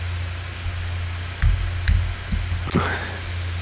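A few faint computer mouse clicks, spaced about half a second apart, over a low steady hum.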